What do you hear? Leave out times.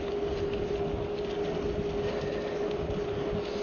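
Bicycle ridden along a paved path: steady tyre-rolling and wind noise, with an unbroken, even-pitched whine underneath.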